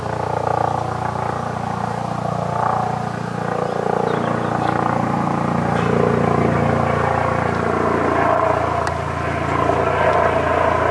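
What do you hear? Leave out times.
Eurocopter EC135 helicopter flying overhead, heard from the ground as steady rotor and turbine noise.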